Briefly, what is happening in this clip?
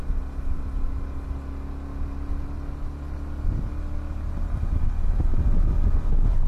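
Honda CBF125R's 125 cc single-cylinder engine running under way, with wind buffeting the microphone.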